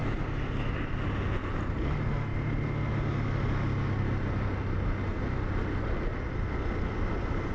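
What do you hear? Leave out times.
Motorcycle engine running steadily under a rider on the move, with a dense low road rumble.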